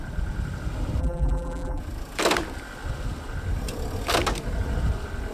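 A car engine running as the car backs up against a chain anchored to a tree, with two sharp bangs, about two seconds apart, as the chain snaps taut and jerks on the bent front frame cross member to pull it straight.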